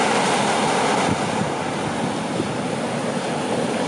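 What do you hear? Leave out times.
Surf breaking and washing up a sandy beach.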